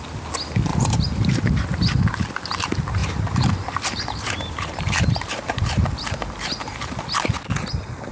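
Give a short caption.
Polish Lowland Sheepdogs crunching and chewing raw carrots, with irregular sharp crunches throughout.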